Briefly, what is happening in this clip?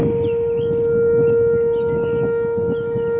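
Federal Signal FS-2000 outdoor warning siren sounding a steady alert tone.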